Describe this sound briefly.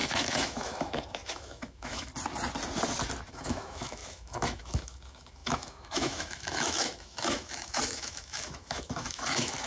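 Cardboard shipping box being opened by hand.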